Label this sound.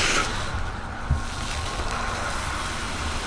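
fire hose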